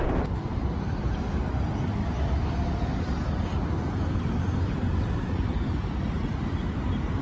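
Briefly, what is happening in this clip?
City road traffic: a steady rumble of cars driving around a roundabout.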